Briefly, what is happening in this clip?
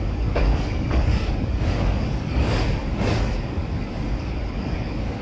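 Passenger express train running along the track, with a steady low rumble and irregular sharp clacks from the wheels over rail joints. A thin high wheel squeal sits above it.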